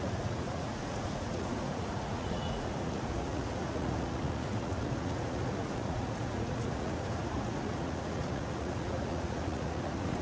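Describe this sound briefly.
Steady rain falling on a street, an even hiss.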